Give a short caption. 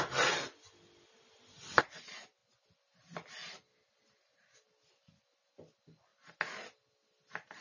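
Knife chopping pickled cucumbers on a wooden cutting board.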